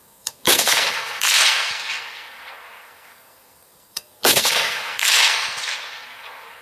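Two shots from a suppressed DRD Paratus rifle in .308 Winchester, about four seconds apart. Each shot is followed less than a second later by a second loud report that fades away slowly.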